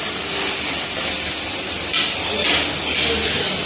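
Onions and tomatoes with spice powders frying in oil in a pressure cooker, a steady sizzle, with three knocks and scrapes of a metal spoon against the pot about two to three seconds in.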